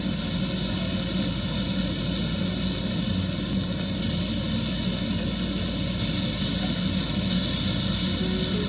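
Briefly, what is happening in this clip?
Beef cubes and mango chunks sizzling in a hot frying pan as they are stir-fried.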